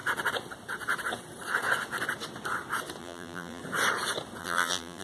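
Wooden pencil drawing on a sheet of paper: a run of short scratching strokes at an uneven pace.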